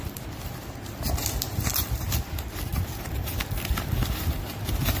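A small cardboard box with a clear plastic wrap being torn open by hand: an irregular run of sharp crackles, rips and crinkles.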